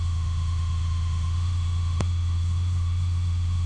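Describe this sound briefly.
Motorcycle engine idling steadily, a low even hum with a fine pulse.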